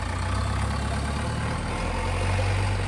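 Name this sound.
backhoe engine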